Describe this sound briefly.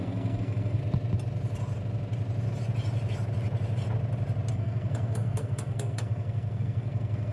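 A steady low mechanical hum, like a motor running.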